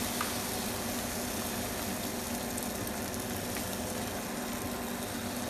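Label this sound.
frying egg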